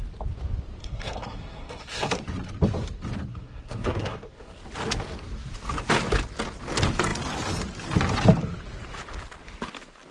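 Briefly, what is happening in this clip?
Sticks and branches of firewood knocking and clattering as they are laid and dropped into a Nova Craft canoe's hull, in irregular thunks with rustling of twigs between them.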